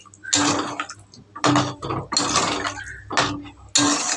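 Spatula scraping and knocking against a metal kadai while stirring a watery curry: about five separate strokes, each starting sharply and fading.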